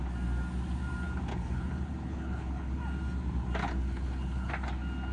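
Diesel engine of a JCB 3DX backhoe loader running steadily, over a reversing alarm that beeps repeatedly. From about three and a half seconds in there are several sharp clanks.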